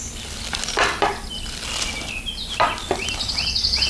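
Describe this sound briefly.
Red deer stags' antlers clacking and knocking together as young bulls spar: faint, irregular sharp strikes with short pauses between them.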